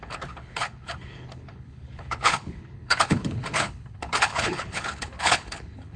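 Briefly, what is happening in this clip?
Plastic hubcap being pushed and slapped onto a steel wheel.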